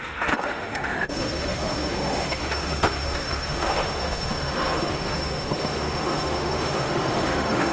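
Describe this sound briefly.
Skateboard wheels rolling over concrete in a steady rough rumble.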